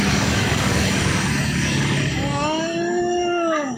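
A steady hiss and low hum, then near the end a long howl-like call about a second and a half long, its pitch rising and falling back, which breaks off as the hum drops away.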